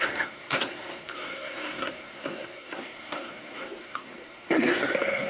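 Light clicks and plastic-and-metal clatter of a small model locomotive being set on the rails by hand. There is a sharp click about half a second in and a louder clack about four and a half seconds in.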